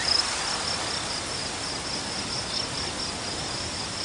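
Crickets chirping faintly: a steady string of short, high-pitched chirps over a soft outdoor hiss.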